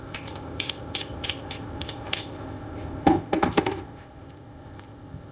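Metal spoon scraping and tapping mashed guacamole out of a mortar: a run of light clicks, then a few louder knocks about three seconds in.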